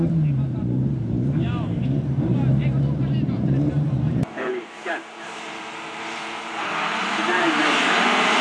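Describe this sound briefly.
Several folk-race (jokkis) cars' engines running flat out on a gravel track, their pitch climbing and dropping with each gear change and throttle lift.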